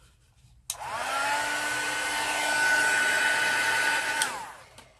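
Craft heat gun switched on about half a second in: a motor whine that rises quickly to a steady pitch over a rush of blown air. It switches off near the end, the whine dropping as it stops. It is drying stamped ink.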